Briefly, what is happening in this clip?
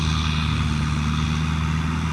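Farm tractor engine running steadily as the tractor drags a rear-mounted tiller through soft, ploughed soil, heard from across the field: a low, even hum that wavers slightly in pitch now and then.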